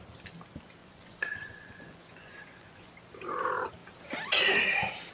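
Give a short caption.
Three-week-old kittens mewing.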